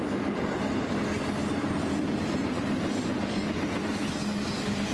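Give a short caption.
Double-stack intermodal freight train's container well cars rolling past: a steady, loud rumble of steel wheels on rail with an even low hum, and now and then a faint high squeal.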